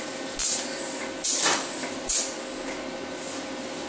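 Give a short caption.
Steel parts clanking and clinking as they are knocked and handled.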